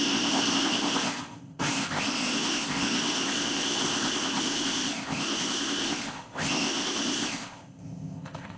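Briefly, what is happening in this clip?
A small electric food processor runs in four pulses.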